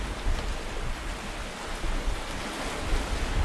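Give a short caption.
Wind buffeting the microphone in a gusty low rumble over the hiss of sea surf.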